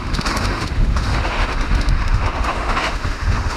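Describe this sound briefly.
Wind buffeting the microphone and mountain-bike tyres rolling over a dirt forest trail, with a steady stream of rattles and knocks from the e-mountain bike over bumps.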